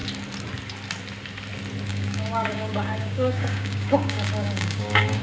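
Salted fish frying in a little oil in a wok over a low flame, with a steady fine sizzle and crackle. A metal spatula clicks sharply against the wok twice near the end.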